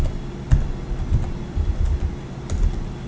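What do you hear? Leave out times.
Computer keyboard typing: quiet, irregular keystrokes in short runs with brief pauses between them.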